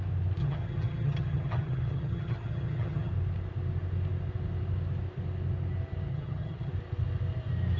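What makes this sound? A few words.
crane engine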